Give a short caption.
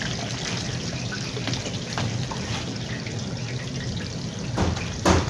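Hot oil sizzling and bubbling hard in a large karahi as raw gulab jamun balls are slid in from a metal tray to deep-fry.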